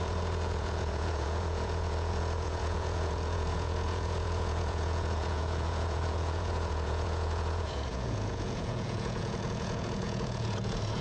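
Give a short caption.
Small dirt bike's motor running steadily as it is ridden, a loud low hum close to the handlebars.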